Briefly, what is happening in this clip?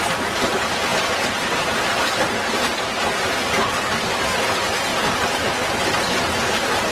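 Storm noise: strong wind with hail and heavy rain pelting down, a dense, steady roar.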